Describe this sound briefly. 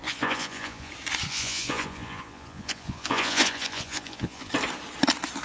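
A metal hand trowel scraping and scooping soil in a plastic bucket and tipping it into a plastic zip bag: a run of short, irregular scrapes, soil patter and plastic rustles.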